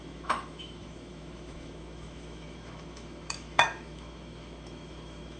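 Metal serving spoon clinking against the bowls while scooping ceviche: one clink about half a second in and a louder, briefly ringing clink about three and a half seconds in.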